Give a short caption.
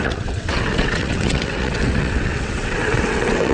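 Mountain bike running fast down a dirt singletrack: wind buffeting the camera microphone over the rumble and rattle of the tyres and bike on the trail.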